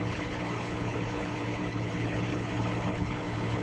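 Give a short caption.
Black+Decker countertop blender running loudly at a steady speed, its motor and blades pureeing raw greens into a thick smoothie.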